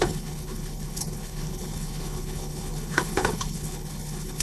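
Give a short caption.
Raw chicken gizzards and giblets being dropped by hand onto a metal pot of raw chicken pieces: a scattering of short, soft taps and clicks, some in quick clusters. A steady low hum runs underneath.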